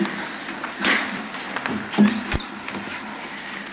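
Sheets of paper rustling and shuffling as documents are handled at a table close to the microphones, with a couple of light knocks about two seconds in.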